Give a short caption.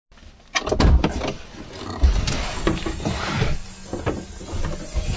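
Driver climbing out of a Volvo FH truck cab.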